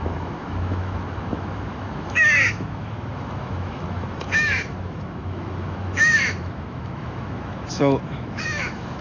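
Crow cawing: five short caws about two seconds apart, the last two coming closer together.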